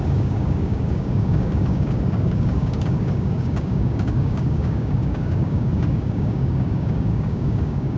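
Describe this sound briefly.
Loud, steady low rumble of an airliner's jet engines heard inside the cabin on the ground.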